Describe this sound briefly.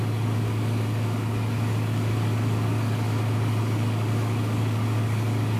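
Scania DC16 diesel engine running a drum wood chipper at full speed while the drum chips whole logs.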